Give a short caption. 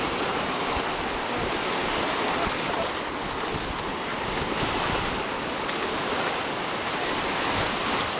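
Black Sea surf breaking and washing over the shallows, a steady rushing wash that swells and eases, with wind buffeting the microphone.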